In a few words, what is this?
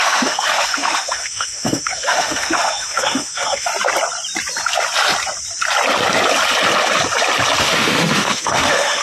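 water splashing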